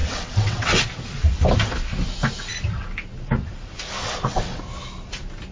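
Scattered knocks and clicks of fishing gear being handled on a small boat as a caught herring is brought aboard, with a few sharper knocks about 0.5, 1.5, 3.2 and 5.2 seconds in.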